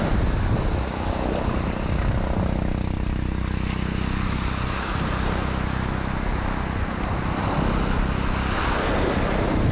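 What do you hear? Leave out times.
Surf washing up the sand and running back, mixed with wind rumbling on the microphone. The noise swells and eases as each wave comes in.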